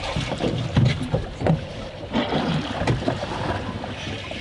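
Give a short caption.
Water slapping against the hull of a drifting fishing boat, with irregular knocks and clatter on board.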